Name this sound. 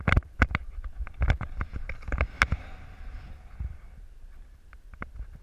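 wind noise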